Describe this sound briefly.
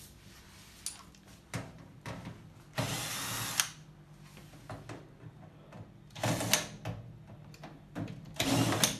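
A 14.4 V cordless drill driver runs in about four short bursts.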